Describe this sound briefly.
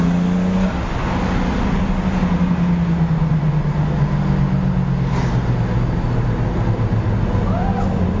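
Twin-turbo V6 engine of a modified Volkswagen Fox heard from inside the cabin, revving up under boost in third gear.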